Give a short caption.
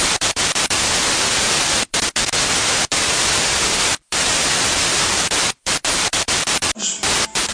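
Steady hiss of static, cut off again and again by abrupt dropouts to silence at irregular moments.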